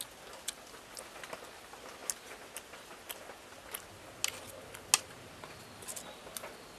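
Eating at a shared meal: a scatter of irregular crisp clicks and crunches from chewing and handling food, with one sharper snap about five seconds in.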